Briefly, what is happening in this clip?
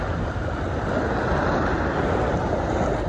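Surf washing on the beach in slow swells, with wind rumbling on the microphone.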